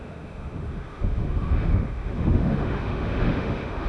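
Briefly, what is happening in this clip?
Boeing 757-200's Rolls-Royce RB211 turbofans on final approach: a low rumble with a steady whine on top that wavers slightly in pitch.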